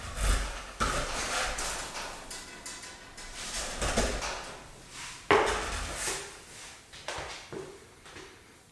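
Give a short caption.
Knocks and thuds of bar muscle-ups done from a box: feet pushing off and landing on the box and the pull-up bar rig rattling as the body swings, echoing in the room.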